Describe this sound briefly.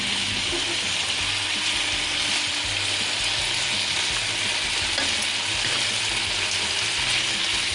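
Pieces of beef steak and green pepper sizzling steadily in a hot frying pan as the meat gives up its juices and fat. A few sharp clicks of metal tongs against the pan as the pieces are turned.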